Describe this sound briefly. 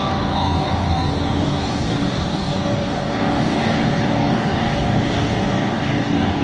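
John Deere self-propelled forage harvester chopping maize and blowing the silage into a tractor-drawn trailer alongside.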